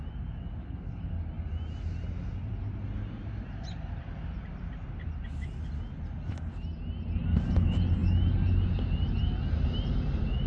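A running series of short, high chirping calls from the woods, thickening into a dense chorus over the last few seconds, over a steady low rumble that grows louder about seven seconds in.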